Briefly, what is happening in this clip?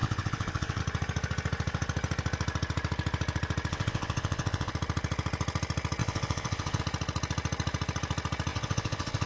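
Kohler 4 single-cylinder engine running steadily at a fast, even firing beat while it drives a field irrigation water pump.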